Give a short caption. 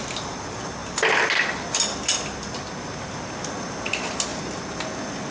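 A hand-held olive pitter clicking and cracking as it punches holes in dried Persian limes, in a few scattered sharp snaps.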